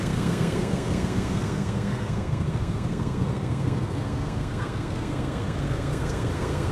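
Motorcycle engine running steadily at low speed in slow-moving road traffic, a low even hum with the surrounding traffic noise.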